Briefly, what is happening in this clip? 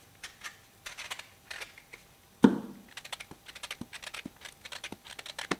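Lemon being peeled with a hand peeler, a quick run of short scraping strokes as strips of skin come off.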